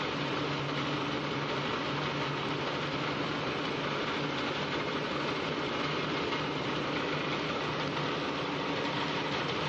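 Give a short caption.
PE250×1200 jaw crusher running, a steady mechanical rumble with a dense rattle and a low hum.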